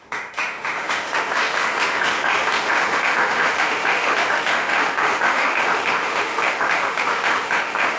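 Audience applauding: a few scattered claps at first, swelling to full, steady applause about half a second in.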